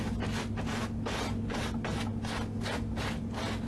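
A brush rubbing back and forth over a painted canvas in quick, even strokes, about three a second.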